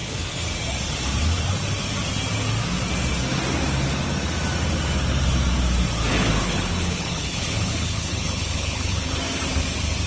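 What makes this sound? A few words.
forklift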